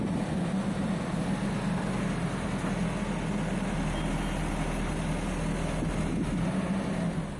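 MST M642 Plus backhoe loader's diesel engine running steadily, easing off slightly near the end.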